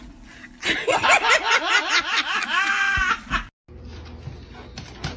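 A person laughing in rising and falling bursts for about three seconds, then a cut to quiet room hum.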